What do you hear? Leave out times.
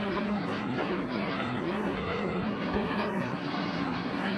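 Sawmill machinery running steadily: electric motors and a chain conveyor giving a constant hum over a busy mechanical noise, with no change or break.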